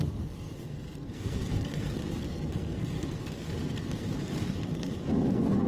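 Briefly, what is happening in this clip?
Rain and wet road noise heard from inside a car driving through a storm, a steady rushing hiss.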